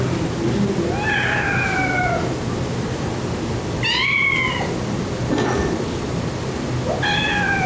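A cat meowing three times, a few seconds apart, the middle call the shortest and loudest.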